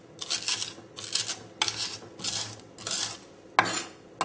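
Kitchen knife blade scraping and pressing chopped garlic with salt against a wooden chopping board, mashing it into a paste: a run of gritty, crunching strokes about one and a half a second, with a few sharp taps of the blade on the board.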